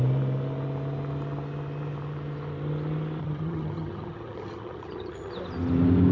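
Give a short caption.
Supercar engines revving and accelerating hard, one car after another.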